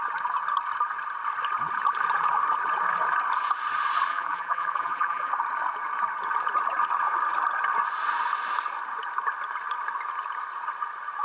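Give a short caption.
Scuba diver breathing through a regulator underwater.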